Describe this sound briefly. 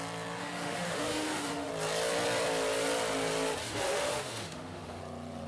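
High-horsepower lifted mud truck engines running hard. The engine note holds fairly steady for a long stretch.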